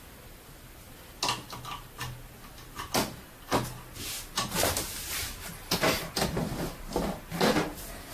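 Light handling noises: a scattered series of short clicks, taps and knocks, about a dozen over several seconds, the sharpest one near the end.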